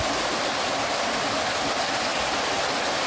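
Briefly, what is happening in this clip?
Water fountain splashing steadily, an even rush of falling water.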